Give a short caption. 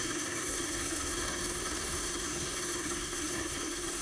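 Wood lathe running with a steady hum while a turning gouge cuts into a spalted beech bowl. The cutting comes in three long stretches of loud hissing shaving noise, with two quieter spells in between where only the lathe runs.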